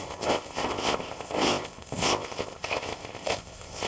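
Plastic mailer bag crinkling and rustling in irregular crackles as it is handled and cut open.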